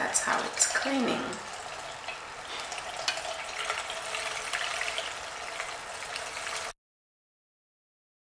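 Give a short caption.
Battery-powered makeup brush spinner running, a brush spinning in a bowl of soapy water with a steady hissing swish as the makeup rinses out.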